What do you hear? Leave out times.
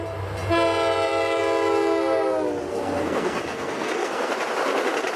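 Nathan K5LA five-chime horn on an MBTA EMD F40PH locomotive sounding two blasts.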